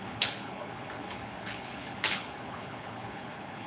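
A steady low room hiss with two short, sharp clicks, about half a second in and just after two seconds in.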